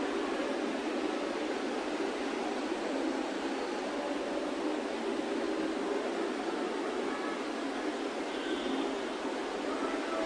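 A steady, even hiss of background noise with no distinct events in it.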